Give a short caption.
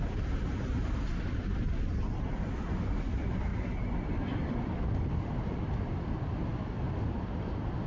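City street ambience.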